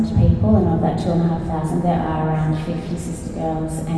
neoscenes: Talking Blak - Tony Birch - neoscenes: Talking Blak - Bindi Cole